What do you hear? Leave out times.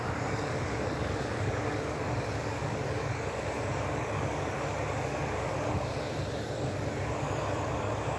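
Steady rushing roar of water and air blasting in a tall jet out of a freshly drilled water well, with the drilling rig's engine running steadily underneath.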